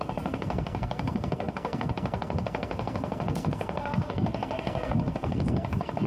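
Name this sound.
boat machinery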